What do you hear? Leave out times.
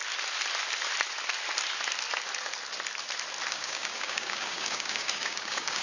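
A children's choir making rain with their hands: a dense, steady patter of many small claps, snaps and slaps that sounds like a downpour.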